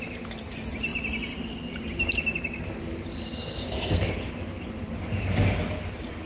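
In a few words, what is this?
canoe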